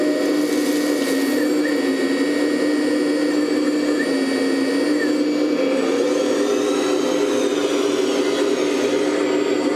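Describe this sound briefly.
Electric hydraulic pump of a 1/14 scale Lesu Aoue ET26L RC excavator whining steadily, its pitch dipping briefly several times as the machine works.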